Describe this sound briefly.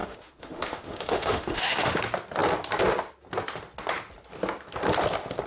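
Stiff clear plastic blister packaging crackling and crinkling as it is cut, bent and pulled apart by hand to free a heavy metal wheel clamp, with the odd dull thunk. The noises come in irregular bursts.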